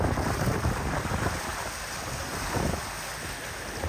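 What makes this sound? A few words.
wind noise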